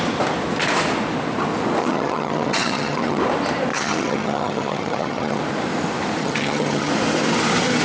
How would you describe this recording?
Screen Golf Center, Banpo-dong, numerous practitioners hitting golf, 반포동 스크린 골프 연습장, 골프공 치는 소리